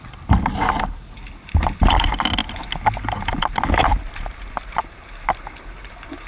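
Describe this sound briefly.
Underwater sound through a camera housing on a spearfishing dive: a faint steady water hiss with scattered small clicks.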